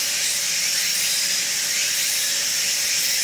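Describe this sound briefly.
Insects singing.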